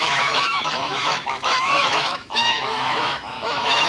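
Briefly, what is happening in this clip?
A flock of domestic geese honking and cackling continuously, many birds calling over one another.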